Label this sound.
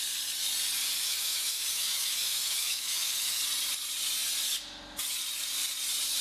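spray gun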